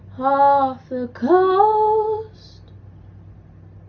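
A young woman singing a short unaccompanied phrase: a held note, a brief one, then a note that slides up and is held until about two and a half seconds in, followed by a pause.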